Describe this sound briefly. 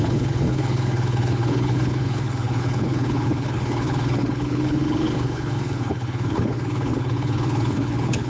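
Royal Enfield Himalayan's 411 cc single-cylinder engine running steadily under way on the move, heard from the rider's seat.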